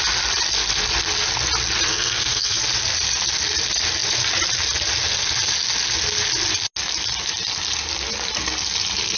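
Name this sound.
frying food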